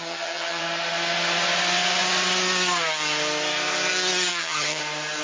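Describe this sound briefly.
Racing motorcycle engines at high revs.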